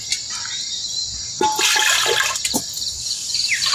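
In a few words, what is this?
pouring water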